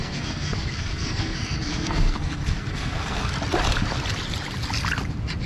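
Water splashing and lapping at the bank as a hooked bass is played and brought in by hand, with scattered light clicks of rod and reel handling.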